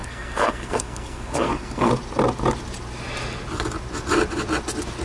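A pen scratching on paper as it traces around a paper pattern piece, in short irregular strokes about half a second apart.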